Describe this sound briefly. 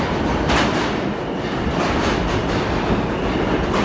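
Kawasaki R160B-1 subway train running into the station alongside the platform.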